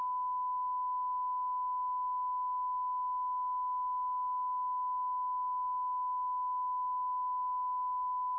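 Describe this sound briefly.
Steady 1 kHz reference tone, the line-up tone recorded with colour bars at the head of a broadcast videotape.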